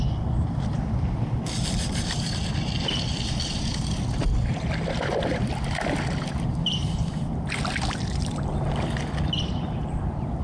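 Water lapping against a bass boat's hull while a hooked small bass is played to the boat, thrashing and splashing at the surface with a few sharp splashes about four and a half to five and a half seconds in. Short high chirps recur every few seconds.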